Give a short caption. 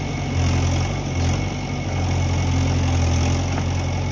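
JCB 3DX backhoe loader's diesel engine running steadily while the backhoe arm and bucket work soil.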